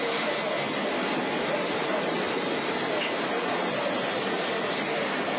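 A steady, even rushing noise with no distinct events, with faint voices at times underneath it.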